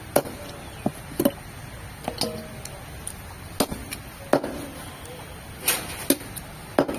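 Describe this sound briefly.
A long machete-like blade chopping raw chicken pieces on a chopping block.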